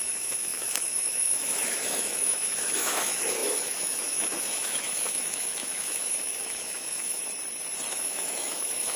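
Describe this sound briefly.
Steady hiss of wet-forest background with a constant high-pitched whine, and faint scraping ticks from a knife blade cleaning soil off a yellow amanita mushroom's stem.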